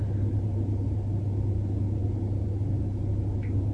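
Steady low background hum with no other sound event: room tone.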